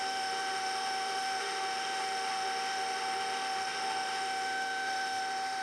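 Electric stand mixer running at a steady speed while it mixes cake batter, its motor giving a steady whine.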